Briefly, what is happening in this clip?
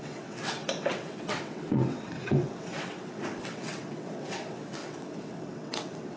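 Kitchen handling sounds.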